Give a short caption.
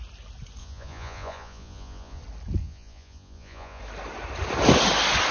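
Small waves lapping and washing up onto a shelly gravel beach, swelling and fading several times.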